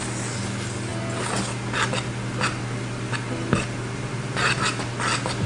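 A wooden toothpick swirled through cake batter in an aluminium chiffon tube pan, scratching lightly against the pan in several short, soft strokes to break up big air bubbles, over a steady low hum.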